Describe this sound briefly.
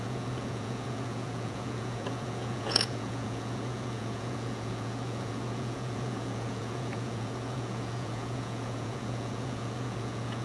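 Steady low hum and hiss of room noise.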